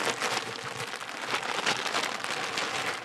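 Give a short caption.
Fireworks going off.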